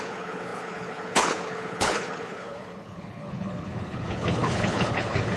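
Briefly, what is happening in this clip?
Automatic gunfire.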